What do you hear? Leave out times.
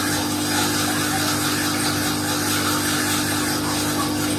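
Aquarium's submersible pump running with a steady electric hum and a faint hiss.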